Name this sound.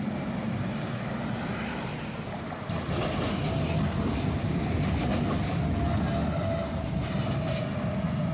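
tram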